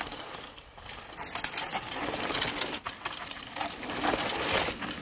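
Mountain bike ridden hard through dirt trail turns: tyres crunching and skidding on loose dry dirt and stones, with a rapid mechanical rattle from the bike. Loud at the start, dipping about a second in, then building again.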